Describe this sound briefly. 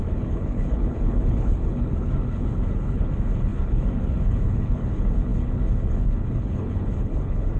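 Car cabin noise while driving: a steady engine drone and tyre rumble heard from inside the car.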